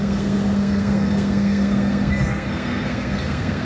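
BN coastal tram running, heard from on board: a steady hum over a low rumble from the running gear. About two and a half seconds in, the hum shifts slightly higher and gets quieter.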